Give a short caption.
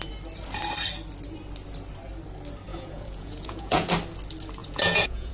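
Metal spoon clinking and knocking against a non-stick kadai as spoonfuls of desi ghee are tipped into it: a few sharp clinks.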